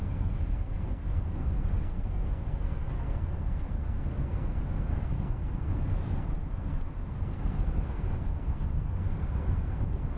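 Steady low rumble of road and wind noise from a car driving along a highway.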